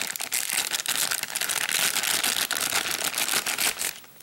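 Thin clear plastic bag crinkling and crackling loudly as it is worked by hand and pulled off a red dot sight, stopping about four seconds in.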